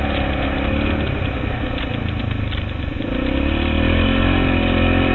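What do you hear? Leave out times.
ATV engine running steadily while riding along a snowy road.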